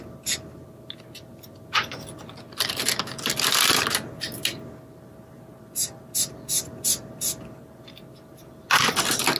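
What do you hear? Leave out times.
Felt-tip markers being used on paper: faint small clicks of caps and marker barrels being handled, and several short scratchy spells of marker tips scribbling colour onto paper.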